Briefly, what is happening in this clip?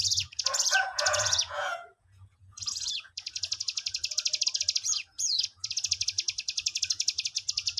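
Young ciblek gunung (a prinia) singing hard.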